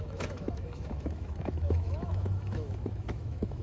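People walking up concrete steps, with scattered footsteps and the chatter of voices around, over a steady low rumble.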